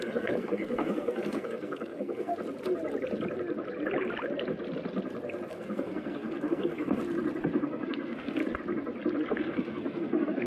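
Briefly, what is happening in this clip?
A chorus of many men's voices chanting together over sloshing water, with scattered sharp knocks of wood, such as oars against the boats.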